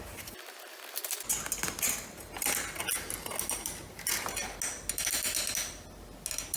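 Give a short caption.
Honda XR650R's oil dipstick cap being unscrewed and lifted out of its filler neck.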